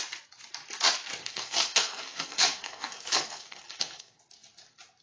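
Clear plastic sleeve crinkling and crackling as hands slide a card out of it, a dense run of crackles that thins to a few faint clicks about four seconds in.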